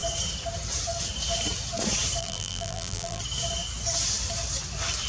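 Outdoor forest ambience: a short low call repeats evenly about two and a half times a second, while a higher held note repeats about once a second over a steady high hiss. A brief falling sound comes about two seconds in.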